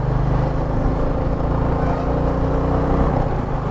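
Motorcycle engine running steadily at a cruising speed of about 80 km/h, with wind rushing over the helmet-mounted microphone.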